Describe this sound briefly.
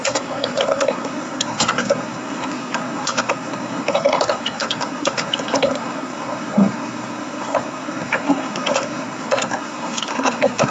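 Computer keyboard keys clicking as someone types, in irregular runs with short pauses between them.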